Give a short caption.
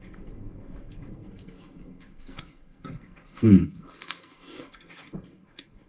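Close-up chewing of a flaky-pastry vegan sausage roll, with many small crackles of the pastry as it is bitten and pulled apart.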